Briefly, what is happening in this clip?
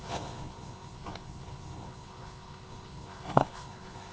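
Nissan Patrol 4x4's engine running on a steep snow climb.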